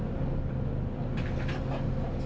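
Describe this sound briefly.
Volvo B9TL double-decker's engine cooling fan whining like a vacuum cleaner over the engine, heard from inside the bus as it drives.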